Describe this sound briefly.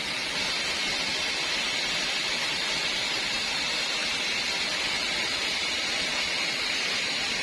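Sawmill band saw running steadily: a constant, unbroken hiss that does not rise or fall.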